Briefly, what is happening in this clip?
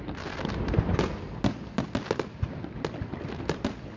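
Aerial fireworks shells bursting: many sharp bangs at irregular intervals, some in quick clusters of crackle, over a steady low background rumble.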